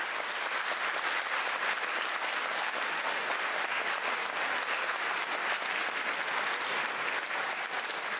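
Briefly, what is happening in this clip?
Audience applauding steadily: dense, even clapping from many hands.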